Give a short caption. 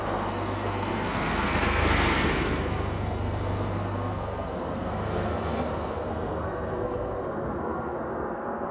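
Steady rushing outdoor noise, wind on the phone microphone mixed with road traffic, with a low rumble underneath.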